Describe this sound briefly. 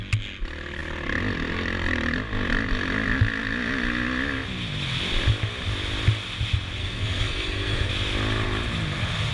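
Motocross bike engine at racing throttle, heard from a helmet-mounted camera.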